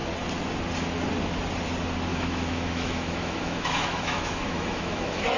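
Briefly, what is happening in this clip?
Carrom strikers being played on the board.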